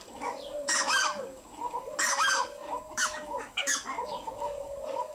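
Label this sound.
duck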